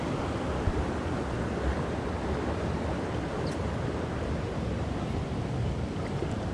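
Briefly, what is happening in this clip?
Small mountain stream running over rocks, a steady rush of water.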